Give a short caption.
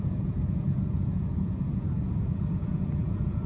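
Steady cabin noise inside an Embraer 175 airliner in flight: the drone of its General Electric CF34-8E turbofan engines and the rush of air past the fuselage, heavy in the low rumble, with a faint steady whine above it.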